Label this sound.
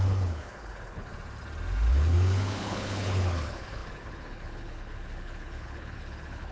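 SUV engine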